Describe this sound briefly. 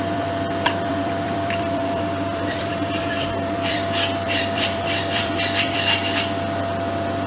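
CNC router vacuum table's pump running with a steady drone. A few sharp knocks and two short runs of quick ticks come from sheets being handled on the table.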